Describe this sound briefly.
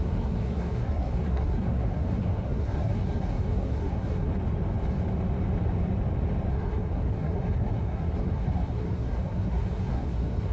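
Steady low engine and road rumble of a car driving at speed, heard from inside the cabin.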